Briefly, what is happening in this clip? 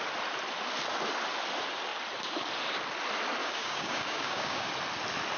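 Small waves washing onto a shore, a steady rush of water with gentle surges.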